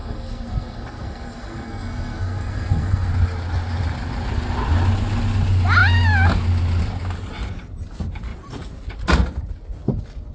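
A single short, high animal cry that rises and falls, about halfway through, over a low steady rumble. A sharp knock follows near the end.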